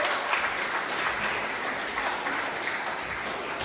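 Audience applauding: a dense clatter of many people clapping, easing off slightly towards the end.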